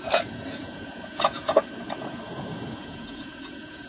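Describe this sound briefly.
A few light clicks and taps over faint steady room hum.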